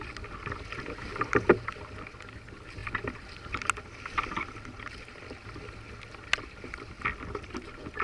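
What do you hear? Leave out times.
Hobie Revolution 11 kayak under way in choppy sea: water slapping against the hull in frequent irregular sharp taps over a steady low rumble.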